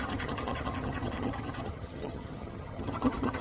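Scratch-off lottery ticket being scratched: steady, rapid rubbing strokes across the ticket's scratch-off coating, with a few sharper scrapes near the end.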